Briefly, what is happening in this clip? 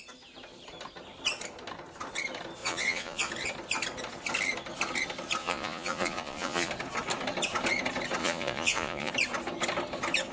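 Single-cylinder diesel engine of a walk-behind power tiller being hand-cranked.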